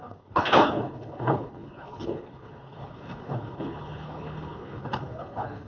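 Pool shot: the cue strikes the cue ball with a sharp crack about two-thirds of half a second in, followed by several fainter clacks of balls hitting each other and the cushions.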